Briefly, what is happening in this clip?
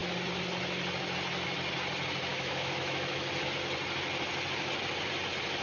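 Band sawmill cutting lengthwise through a large albasia (sengon) log, the blade and machine running with a steady hum and hiss.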